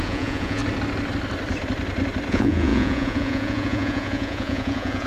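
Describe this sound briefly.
Ducati Monster 796's air-cooled L-twin running at low speed as the bike rolls slowly into a parking space.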